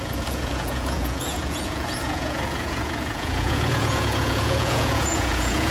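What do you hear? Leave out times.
Mitsubishi L200 pickup truck on the move.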